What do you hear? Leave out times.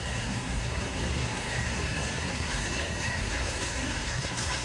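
Electric target carrier running steadily as it brings a paper target back along its overhead track, a constant motor whine with no shots.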